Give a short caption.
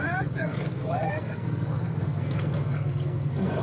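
Engine of a wrecked demolition-derby minivan running with a steady low rumble as it drives slowly past.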